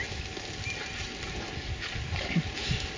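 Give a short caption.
African elephants drinking from a swimming pool: an elephant draws water up its trunk and empties it into its mouth, with irregular low sounds from the animals.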